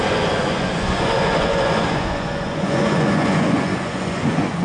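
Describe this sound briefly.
Tobu Railway 50000 series electric train running past at close range, its wheels clicking over the rail joints over a steady running noise with faint steady tones from its drive.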